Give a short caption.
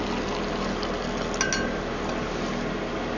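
A few light metallic clinks of a stainless steel cooking pot and steel travel mug being handled.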